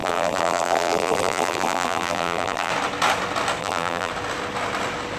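Child's scooter rolling over an asphalt road: a rough rolling rattle, loudest for a second or so as it passes close, with two sharp clicks about two and a half seconds in and a faint steady hum underneath.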